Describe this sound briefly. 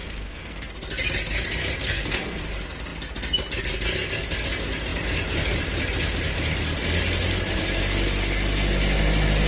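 1952 Ford 8N tractor's four-cylinder side-valve engine running, its speed shifting now and then, with an exhaust leak at a clamp that the owner calls really bad.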